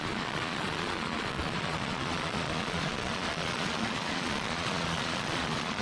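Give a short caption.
Steady rush of a waterfall and river running over rock slabs, growing slowly louder.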